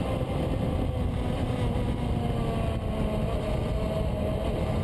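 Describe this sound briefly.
A vehicle engine lapping a racing circuit at speed, its pitch climbing under acceleration and dropping abruptly at each gear change, over a steady rush of wind and road noise.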